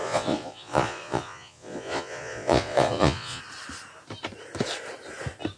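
Handling noise: scattered light knocks and clicks from cardboard toy boxes being moved and picked up by hand, loudest in a few sharp taps about three seconds in.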